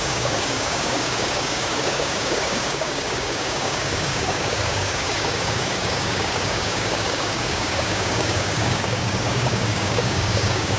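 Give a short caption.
Shallow stream running over rocks: a steady rush of water that shifts slightly in tone a few times.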